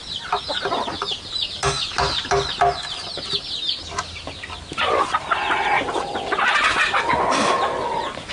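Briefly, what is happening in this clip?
A wooden mallet knocking a chisel into a green bamboo tube in quick clusters of sharp strikes.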